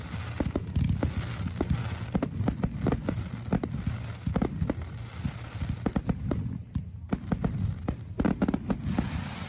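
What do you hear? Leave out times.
Fireworks finale: a rapid barrage of aerial shells launching and bursting.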